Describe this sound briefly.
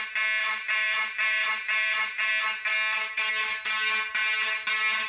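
Faraday 6120 electromechanical fire alarm horn sounding in march-time code.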